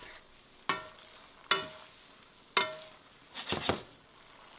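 Metal tongs clinking against a skillet as bucatini is tossed in sauce: four sharp, ringing clinks about a second apart, then a short clatter near the end. A faint sizzle of sauce cooking in the pan runs underneath.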